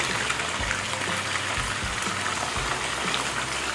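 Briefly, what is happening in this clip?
Trevally (talakitok) steaks frying in hot cooking oil in a pan.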